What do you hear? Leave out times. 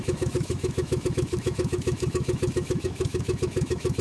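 Small engine of a motorized outrigger fishing boat running steadily at an even pace.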